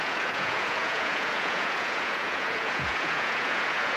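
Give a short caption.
Large theatre audience applauding, a steady, even clatter of many hands clapping in response to a joke's punchline.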